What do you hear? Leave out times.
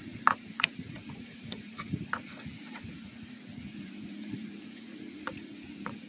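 A few sharp clicks and light taps from hands handling parts at a dirt bike engine's spark plug.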